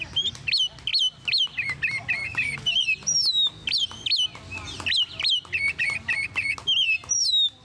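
Oriental magpie-robin (kacer) singing hard and almost without pause: loud, clear whistled notes, some sweeping down from high, others repeated quickly in short rattling runs.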